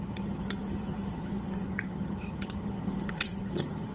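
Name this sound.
torch parts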